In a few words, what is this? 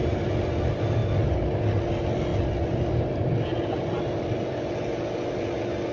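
motor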